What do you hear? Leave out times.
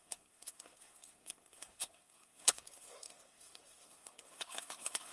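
Ice tool picks striking into waterfall ice.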